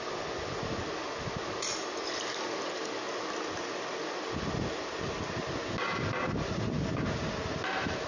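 Water poured from a plastic jug into a steel tumbler, followed by a few sharp clinks and knocks of tableware on the table in the second half.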